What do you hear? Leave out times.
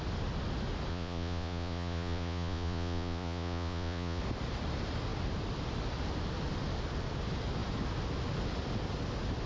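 Wind and road noise on the microphone of a camera mounted outside a moving car: a steady rushing hiss with a heavy low rumble.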